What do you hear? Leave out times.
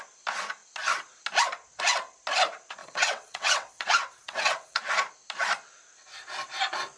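Hand file stroking across the steel of a tomahawk head, made from an old horseshoe rasp and clamped in a vise, while the blade's profile and edge are shaped before heat treating.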